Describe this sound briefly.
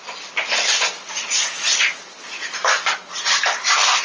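Small metal tools and dishes being handled on a tabletop: a busy run of light clinks, taps, scrapes and rubbing.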